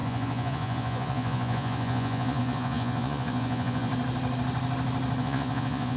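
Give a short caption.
A concrete mixer's single-cylinder diesel engine running steadily, its pitch shifting slightly now and then.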